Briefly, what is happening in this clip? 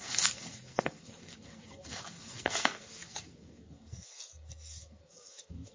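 Thin plastic wrap crinkling and rustling in irregular bursts as it is peeled and pulled off an opalware plate.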